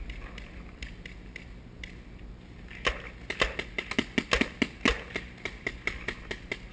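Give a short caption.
Paintball markers firing.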